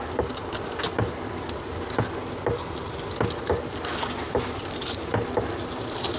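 About a dozen sharp, irregular clicks and light knocks as hands press and push a whole mud carp against a wooden chopping block, loosening the flesh from the skin for stuffing.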